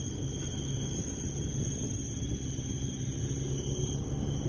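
Motorcycle engine running at a steady speed with wind rushing over the microphone while riding. A steady high-pitched buzz sits above the engine throughout.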